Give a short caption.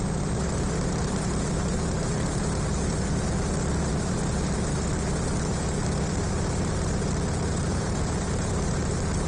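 Yak-52's nine-cylinder M-14P radial engine and propeller heard from inside the cockpit in flight: a loud, steady drone that holds one pitch throughout.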